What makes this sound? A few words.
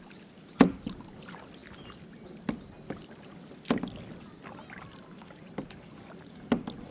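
canoe paddle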